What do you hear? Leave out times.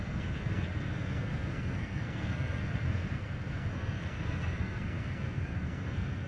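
Wind rushing over the microphone and tyre road noise from a Volta BCN Sport electric motorcycle riding at speed, with no engine note.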